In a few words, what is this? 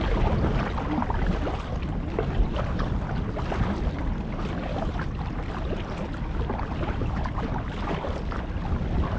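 kayak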